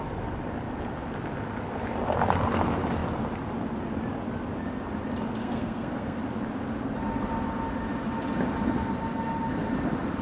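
Two-car Tatra T3-type tram running past over the rails, with a louder burst of wheel clatter about two seconds in. A steady high whine joins in the second half.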